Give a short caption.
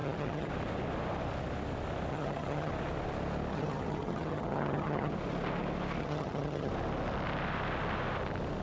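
Paramotor engine and propeller running steadily in flight, with wind rushing over the microphone.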